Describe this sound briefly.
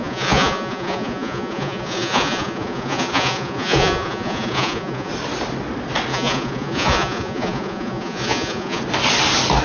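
Thuds and swishes of tai chi movement: bare feet stepping and stamping on a foam mat.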